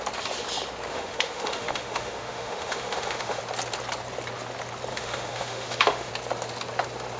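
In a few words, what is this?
cat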